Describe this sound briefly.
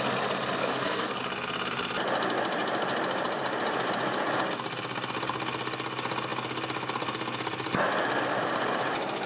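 Wilesco toy steam engine running steadily at speed, with its flywheel and string-belt-driven models turning: a continuous mechanical running noise whose tone shifts several times.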